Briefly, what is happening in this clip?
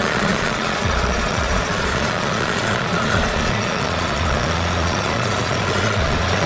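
JCB 3DX backhoe loader's diesel engine running steadily under work, with a few light knocks scattered through.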